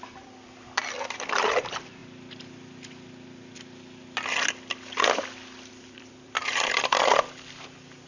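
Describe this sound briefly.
Shovel scraping and sloshing through wet mud and shallow floodwater in about five irregular strokes, over a steady low hum.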